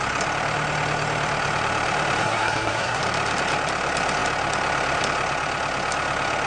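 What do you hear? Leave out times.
Tractor engine running steadily while it powers the hydraulic log crane on a forestry trailer.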